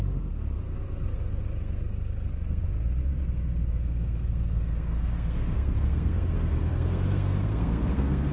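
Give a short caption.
A four-wheel-drive vehicle's engine running while driving, its pitch rising and falling as the revs change.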